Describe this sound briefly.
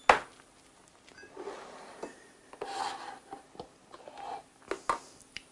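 Plastic containers and lids handled on a countertop.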